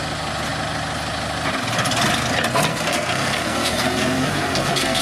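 Kubota M7040SU tractor's diesel engine running steadily under load as it pulls a disc plough through dry soil, with scattered short clicks and knocks from the discs and clods. The engine note shifts slightly about two seconds in.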